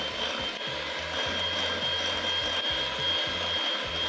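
Electric hand mixer running at a steady speed with a constant high-pitched motor whine, its beaters whisking a runny egg, sugar and banana batter in a glass bowl.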